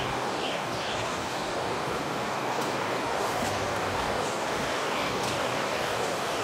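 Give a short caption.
Steady rushing of a river, with a few faint high chirps and light ticks of footsteps on a dirt trail.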